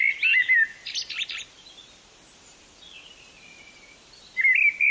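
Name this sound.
bird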